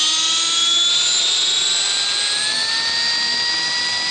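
Align T-Rex 600 electric RC helicopter spooling up on the ground, its motor and rotor whine rising steadily in pitch and levelling off later on as the rotor comes up to speed.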